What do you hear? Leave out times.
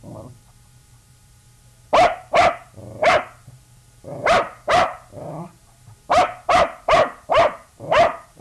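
A small dog barking at an air horn can in quick clusters of several sharp barks, with short gaps between the clusters.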